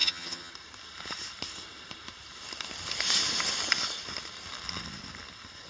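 Soft rustling with scattered small clicks and crackles, swelling briefly in the middle.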